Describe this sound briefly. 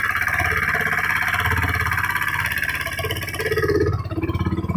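Motorboat engine running steadily under way.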